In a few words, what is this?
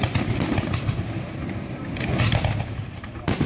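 fireworks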